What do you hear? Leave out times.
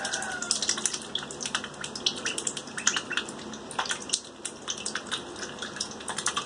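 Ducklings paddling and dabbling in shallow bathtub water, bills dipping and snapping after minnows, making many small splashes and drips.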